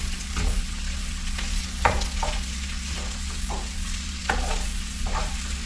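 Parboiled carrot slices sautéing in olive oil and garlic in a frying pan, sizzling faintly while a metal spoon stirs them, scraping and clinking against the pan every second or so, the sharpest clink about one and a half seconds in.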